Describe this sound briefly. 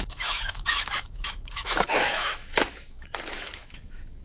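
Plastic packaging and bubble wrap being torn open and crumpled by hand: crinkling and ripping in quick, irregular bursts.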